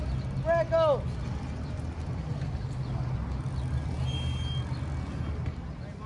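City bus engine running with a steady low rumble as the bus pulls up to the stop. A loud shouted call from a person rings out about a second in.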